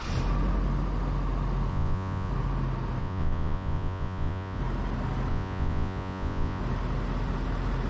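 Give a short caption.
A single thump.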